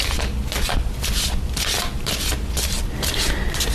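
A tarot deck being shuffled by hand: a continuous run of quick, irregular clicks as the cards are slid and tapped between the hands.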